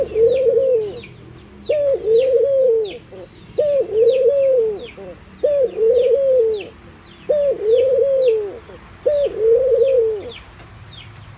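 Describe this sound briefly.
Caged collared dove cooing.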